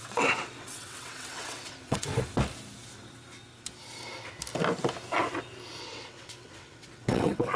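Light knocks and clatter of a stripped two-stroke chainsaw engine (cylinder and crankcase) being handled and turned over on a workbench. There are a few scattered knocks, the sharpest about two seconds in and again about six and a half seconds in.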